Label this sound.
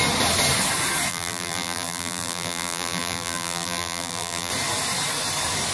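band saw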